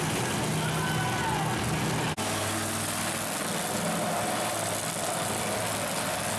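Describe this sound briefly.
Monster truck engines running, mostly at idle, with a steady low engine note under a wide wash of noise. The sound changes abruptly a few times where the recording is cut.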